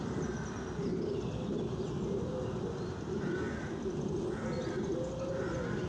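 Background birdsong: low cooing like a pigeon's, repeated throughout, with a few small birds chirping faintly.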